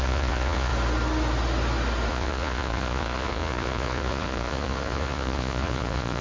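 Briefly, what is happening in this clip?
Diesel commuter train rolling slowly past along a station platform.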